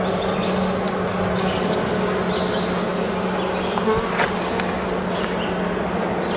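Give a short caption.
A colony of honey bees buzzing in a steady hum from an opened hive, its frames crowded with bees.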